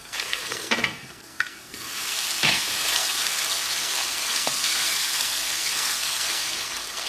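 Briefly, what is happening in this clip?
Food frying and sizzling in a pan as it is stirred, with a few sharp clinks of the utensil against the pan.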